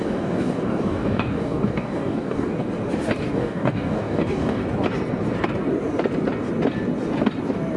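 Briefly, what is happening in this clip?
A riding train's wheels clattering over rail joints and points, with a steady rumble and many small clicks, heard from an open carriage hauled by the replica of Stephenson's Rocket.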